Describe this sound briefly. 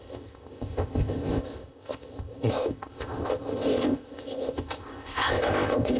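A sulcata tortoise scraping and pushing against a plywood wall: irregular rasping scrapes and knocks.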